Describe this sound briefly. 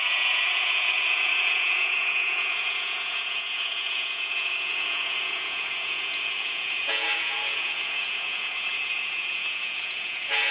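HO scale model train rolling past: a steady high whirr from the locomotive motors and wheels on the track.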